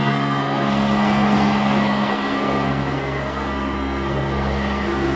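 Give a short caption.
Sanitaire SC886 commercial upright vacuum running steadily while it is pushed over carpet, its motor hum shifting in pitch and strength with each push and pull stroke. Scattered faint ticks are heard as dirt and grit are picked up.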